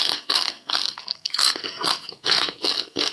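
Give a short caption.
Ice coated with passion fruit pulp being crunched and chewed close to the microphone.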